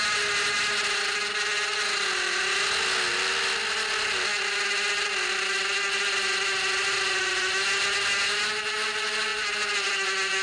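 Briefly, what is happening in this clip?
FPV racing quadcopter's brushless motors and propellers whining steadily, heard up close from the onboard camera, the pitch dipping and rising slightly as the throttle changes.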